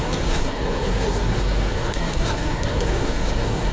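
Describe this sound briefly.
Circular knitting needles clicking and tapping together at irregular intervals as stitches are purled, with cotton yarn being handled, over a faint steady hum.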